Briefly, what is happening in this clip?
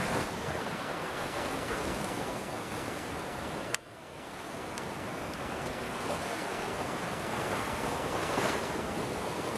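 Surf washing and breaking over reef rocks, with wind on the microphone.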